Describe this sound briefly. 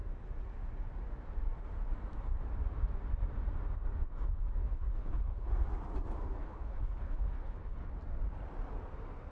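Road traffic on a multi-lane street.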